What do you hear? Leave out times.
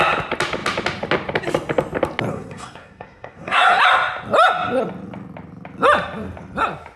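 Cavalier King Charles Spaniel barking in repeated bursts of sharp barks, with lower growling between, excited by a plastic bottle being waved at it in play.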